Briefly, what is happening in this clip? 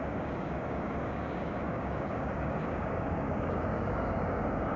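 Several diesel freight locomotives working together at the head of a train, their engines' steady drone slowly growing louder as they approach.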